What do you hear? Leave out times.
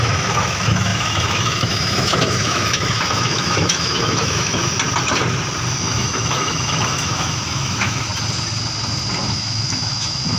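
Tractor diesel engine running at a steady speed while the hydraulic tipping trolley is raised to dump its load of mud. A steady high-pitched whine runs alongside it.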